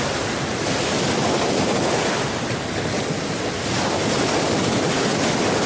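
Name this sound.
ambient noise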